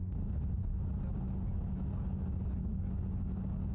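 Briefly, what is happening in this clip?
Car engine heard from inside the cabin.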